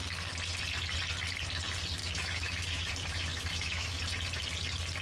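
Battered onion rings deep-frying in oil: a steady, dense crackling sizzle, over a steady low hum.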